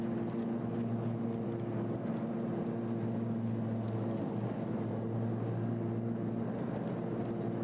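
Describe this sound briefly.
John Deere riding lawn tractor's engine running steadily close by, a constant low hum that holds one pitch.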